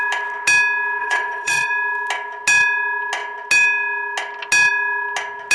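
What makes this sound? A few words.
level-crossing bell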